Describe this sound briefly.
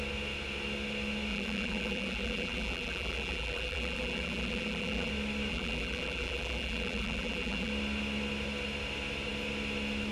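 Steady flight-deck noise of an Airbus A319 in flight: a rushing of airflow over a low hum, with a few steady tones.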